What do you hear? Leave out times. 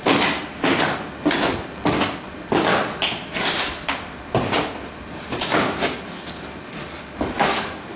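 Southern Mantis kung fu form being performed.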